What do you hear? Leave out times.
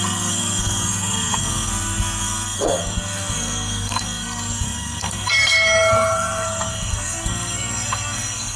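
Small DC hobby motor running a homemade mist sprayer: a steady electric whine whose pitch wavers and glides now and then, with a few sharp clicks.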